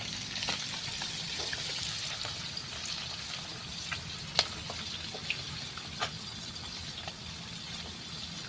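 Whole fish frying in hot oil in a wide pan over a wood fire: a steady sizzle with scattered pops and crackles, one sharper pop about halfway through.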